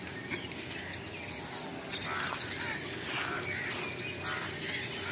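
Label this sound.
birds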